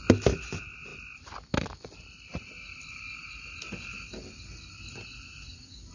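Frogs calling in long, steady trills that carry on for seconds at a time with brief breaks. A few sharp knocks in the first two seconds.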